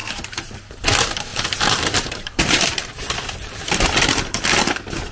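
Takeaway food packaging rustling and crinkling as it is handled and opened, in about five short bursts.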